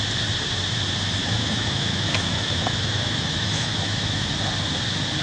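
Steady high-pitched insect chorus, a continuous even buzz, with a couple of faint ticks.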